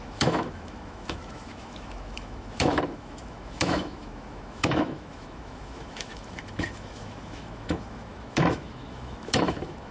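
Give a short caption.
Hatchet chopping lamb pieces on the bone against a wooden board.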